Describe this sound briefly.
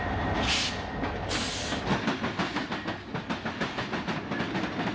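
Southern Pacific diesel freight locomotives passing close by, wheels clattering rapidly over the rail crossing.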